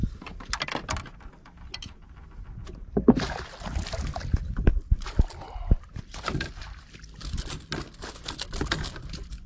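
Water splashing and sloshing at the side of a boat as a fish is worked in a landing net, with irregular knocks and rattles from the net and the hull. It is busiest in the middle and quieter near the end.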